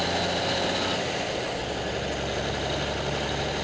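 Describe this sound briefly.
Heavy truck's diesel engine running as the truck drives along, heard close to a front wheel with tyre and road noise.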